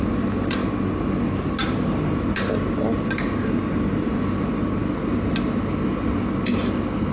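Metal tongs clicking against a stainless steel pot while bell peppers are turned in boiling water: about six sharp, separate clicks over a steady low background noise.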